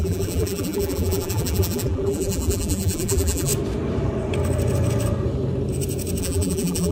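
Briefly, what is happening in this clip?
A small soft-bristle brush scrubbing a drone's circuit board wet with isopropyl alcohol, cleaning off water-damage residue.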